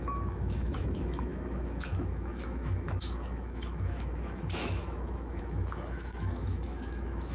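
Close-up wet eating sounds of someone eating roast chicken with her hands: chewing, lip smacks and finger sucking, with many short scattered clicks.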